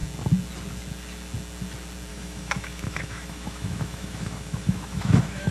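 Steady electrical mains hum from the sound system, with scattered soft low thuds throughout and a few faint clicks, loudest about five seconds in.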